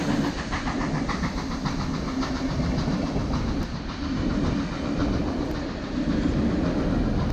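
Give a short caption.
NSW C38-class steam locomotive 3801 passing close at speed, its exhaust beating quickly.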